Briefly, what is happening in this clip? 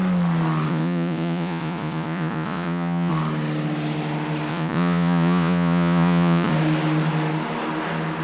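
Tatuus F4 T-021 Formula 4 cars' turbocharged 1.4-litre four-cylinder engines running hard on track. The engine pitch falls again and again and jumps back up each time, as the cars brake and downshift.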